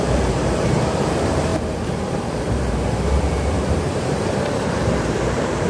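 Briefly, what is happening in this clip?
Steady rush of river water pouring over a low concrete weir, with a low rumble that comes and goes underneath.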